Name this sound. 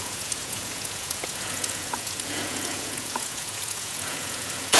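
gunshot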